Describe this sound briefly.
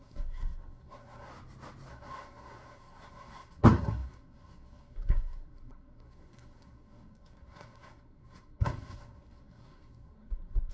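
Cardboard boxes and foam packing being handled while a hobby box is unpacked from a shipping carton: scattered knocks and thunks of boxes being moved and set down, with rustling and crinkling in between.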